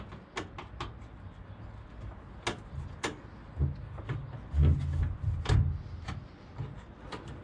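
Hand work on a car's engine lid mounting, with bolts being started by hand: scattered light metallic clicks and knocks, and a few duller thumps about halfway through.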